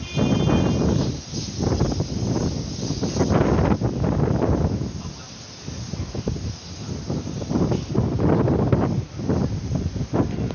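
Strong, gusty wind buffeting the phone's microphone in uneven surges, with the hiss of tree leaves rustling in the gusts.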